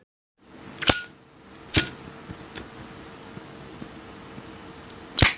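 Metal Zippo lighter lid clicking: a ringing metallic clink about a second in, a sharper click a second later, and a last loud snap near the end.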